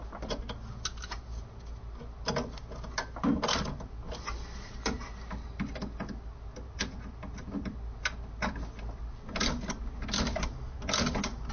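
Hand ratchet with a Torx bit clicking and tapping against metal while working the T10 Torx screws that hold a 3D printer's X-axis: irregular light clicks with a few louder knocks.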